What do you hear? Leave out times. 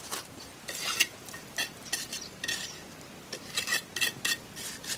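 Irregular bursts of scraping and clinking from hand work on hard material.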